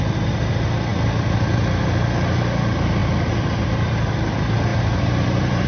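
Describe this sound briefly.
ATV engine running steadily while the machine is ridden along a trail.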